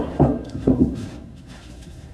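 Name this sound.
metal clank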